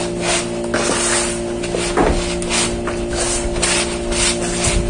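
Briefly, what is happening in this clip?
Crumbly glutinous rice flour dough being rubbed and kneaded by hand in a plastic bowl.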